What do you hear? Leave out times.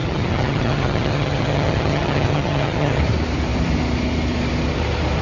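Freightliner fire-rescue squad truck's diesel engine idling steadily.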